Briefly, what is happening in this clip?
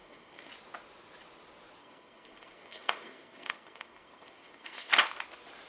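Nickels being handled: a handful of scattered clicks and short scrapes.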